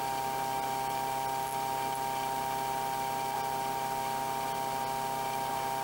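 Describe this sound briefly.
A steady electrical hum made of several fixed tones, unchanging throughout, over faint hiss.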